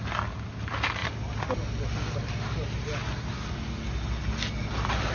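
Indistinct background voices and short scuffing sounds over a steady low hum.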